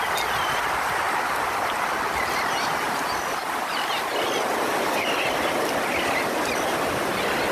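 Steady wash of Gulf surf on the beach, growing fuller about halfway through, with many faint short bird chirps scattered over it.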